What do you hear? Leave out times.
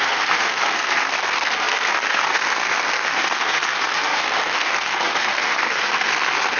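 Large crowd applauding, a dense, steady clapping that holds at an even level throughout.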